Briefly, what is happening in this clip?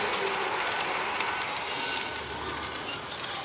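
Model freight train running past on its track.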